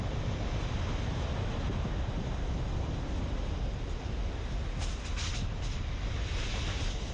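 Car driving: a steady low rumble of tyre and wind noise. A few short hisses come about five to five and a half seconds in, then a brief rush of hiss around seven seconds.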